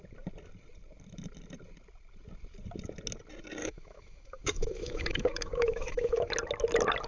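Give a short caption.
Water sloshing and gurgling around a camera held underwater.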